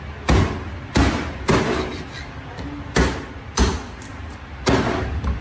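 Knife chopping through pieces of fried chicken onto a chopping board: six hard, sharp chops at uneven intervals.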